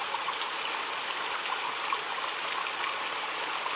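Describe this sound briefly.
Water pouring from a bamboo spout onto rock and splashing into a shallow, rocky stream: a steady trickling and splashing with small irregular splashes.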